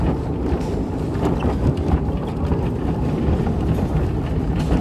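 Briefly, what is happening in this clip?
Steady low rumble of a miniature railway train running along its track, heard from on board, with a few faint clicks.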